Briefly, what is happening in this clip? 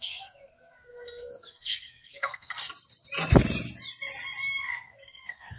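Crimson-backed tanagers calling at a feeder: a busy run of short, sharp, high-pitched chips and twitters.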